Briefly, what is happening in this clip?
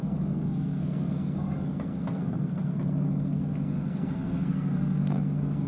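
An engine running at a steady idle: a low, even hum that holds for the whole stretch.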